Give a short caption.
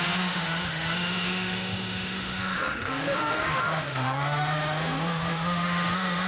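Racing quad (ATV) engine revving hard on the dirt track, its pitch wavering up and down constantly as the rider works the throttle through the bend.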